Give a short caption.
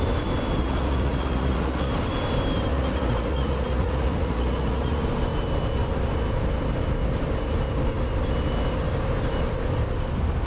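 Yamaha MT-07's parallel-twin engine pulling away and accelerating hard through several gears.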